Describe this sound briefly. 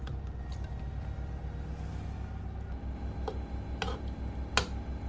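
A cardboard parcel being unpacked: tape tearing and packing paper and plastic crinkling and rustling, with scattered knocks.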